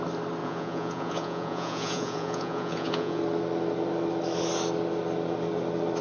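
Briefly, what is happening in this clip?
An American Bully eating raw chicken hearts from a metal pan: wet chewing, licking and smacking at irregular moments, ending with lip-licking. A steady low hum runs underneath.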